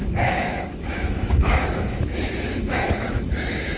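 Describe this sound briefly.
A man breathing hard.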